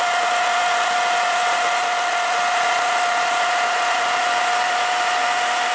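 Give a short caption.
WEN 40-volt brushless battery chainsaw cutting steadily through a hardwood log with no weight put on it: a loud, even electric whine of motor and chain.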